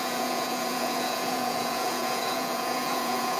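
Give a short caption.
Durst RCP20 print processor running on its new variable-speed DC motor, which drives the roller transport: a steady machine hum with a couple of constant tones.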